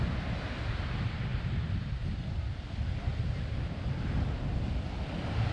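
Ocean surf breaking and washing up the beach, with steady wind buffeting the microphone in a low rumble.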